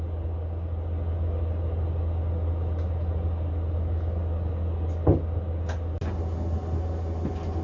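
Steady low hum, with one sharp knock a little past halfway and a few soft knocks near the end.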